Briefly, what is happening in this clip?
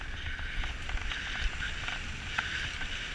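Mountain bike rolling fast down a dirt trail: wind buffeting the microphone.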